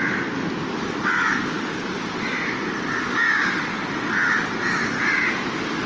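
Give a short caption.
Birds calling at dawn.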